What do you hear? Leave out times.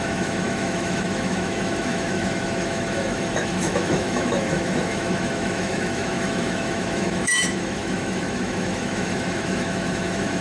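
Kitchen utensils clinking and tapping on a pan and dishes now and then, over a steady background hum.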